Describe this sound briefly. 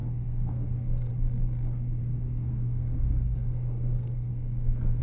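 Cabin noise aboard a Taiwan Railway EMU100 electric multiple unit on the move: a steady low hum over a wheel-on-rail rumble, with occasional short knocks.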